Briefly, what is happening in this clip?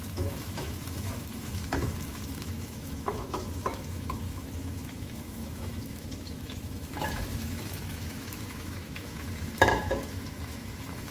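Onion, ginger and green pepper sizzling in a nonstick frying pan while a wooden spatula stirs them.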